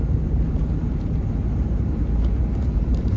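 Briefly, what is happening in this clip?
Steady low rumble of a car driving on a concrete road, heard from inside the cabin: engine and tyre noise.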